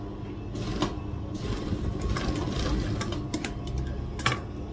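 Industrial lockstitch sewing machine running, stitching a facing strip onto a cotton blouse panel in a fast steady run of stitches. Several sharp clicks come near the end, the loudest about four seconds in.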